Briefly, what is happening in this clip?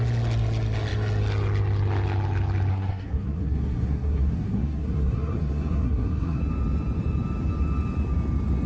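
Propeller aircraft engines flying past.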